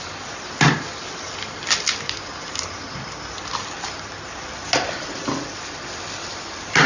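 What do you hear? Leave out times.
Two raw eggs being cracked and opened over a bowl of cooked spaghetti: several sharp taps of eggshell, with faint crinkling of a plastic food-prep glove between them.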